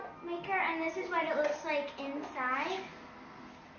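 A child's voice talking for about three seconds, with the words unclear, then quieter room sound.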